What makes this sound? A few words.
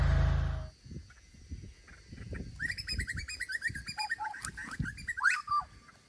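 bird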